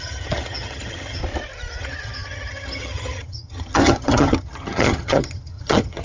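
Electric motor and drivetrain of a 1/10-scale RC rock crawler whining steadily as it climbs, cutting out about three and a half seconds in as the truck tips over on the rocks. A series of loud scuffs and thumps follows.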